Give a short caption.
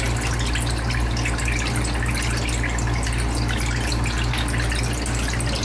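Small tabletop water fountain trickling and dripping steadily over its stacked slate tiers, over a steady low hum.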